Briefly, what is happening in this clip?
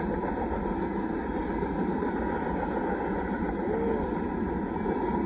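Freight train of covered hopper cars rolling past a grade crossing: a steady, loud noise of steel wheels running on the rails.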